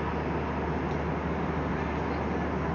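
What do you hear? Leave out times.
Steady roar of an airliner's cabin noise in cruise flight: engine and airflow noise heard inside the cabin, even and unbroken.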